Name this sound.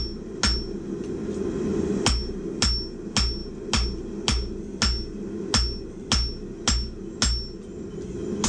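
hammer on anvil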